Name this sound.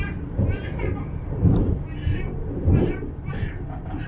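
train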